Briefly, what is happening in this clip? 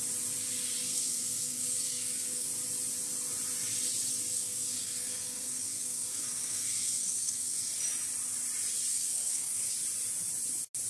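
CNC laser cutter cutting sheet metal: the cutting head gives a loud, steady hiss over a machine hum.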